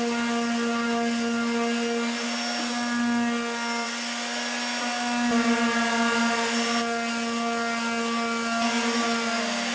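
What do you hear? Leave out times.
Ryobi electric palm sander running under load, sanding dried wood filler off rocket fins and a paper body tube.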